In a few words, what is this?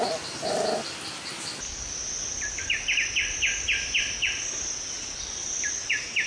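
birds and insects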